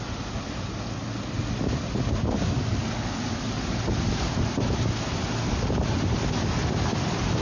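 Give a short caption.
Wind buffeting the microphone and water rushing past the hull of a power catamaran underway, over a steady low engine hum.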